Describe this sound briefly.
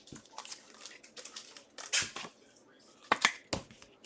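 Trading card pack wrappers being torn open and crinkled by hand: a run of irregular sharp rips and crackles.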